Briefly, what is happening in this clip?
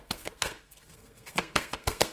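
A deck of oracle cards being shuffled by hand.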